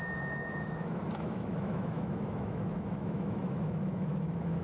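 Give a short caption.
Porsche 996 Carrera 2's flat-six engine pulling hard, heard from inside the cabin, its pitch rising and falling with the revs and stepping down at gear changes of the Tiptronic automatic gearbox.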